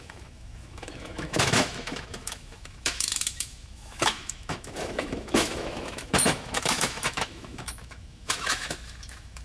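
Small tools and parts being rummaged through and set down on a workbench: a string of sharp knocks and clacks, with a short rattle about three seconds in.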